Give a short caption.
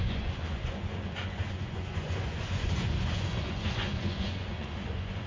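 Freight train of covered hopper cars rolling past: a steady low rumble of steel wheels on the rails, with occasional clicks as wheels cross rail joints.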